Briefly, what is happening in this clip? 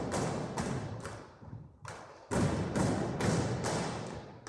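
Unarmed drill team stomping and striking in unison: quick runs of sharp hits that ring in a large gymnasium, with short pauses between sequences.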